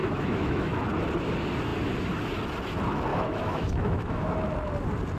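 Wind buffeting the microphone on a Bajaj Pulsar 125 motorcycle riding at about 74 km/h, a steady rumble with the bike's engine and road noise underneath.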